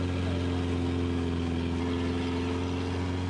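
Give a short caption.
Boat engine running steadily at an even pitch while the boat is underway, heard from on board.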